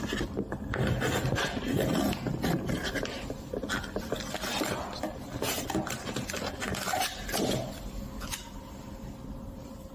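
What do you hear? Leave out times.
Paper lid being peeled back from a paper instant-noodle cup and the plastic sauce packets pulled out and handled.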